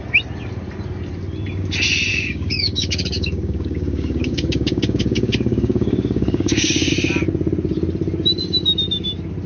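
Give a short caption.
Caged songbirds chirping and singing in short, rapid trills and rattling note runs, over a steady low background rumble.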